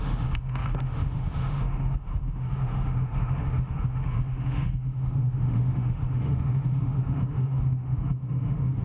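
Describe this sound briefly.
Strong wind buffeting the microphone of a cyclist riding in 40+ mph winds: loud and steady, strongest low down.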